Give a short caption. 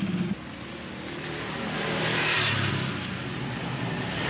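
Motorcycle engines running close by.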